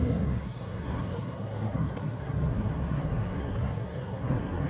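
Diesel engine running steadily at low revs.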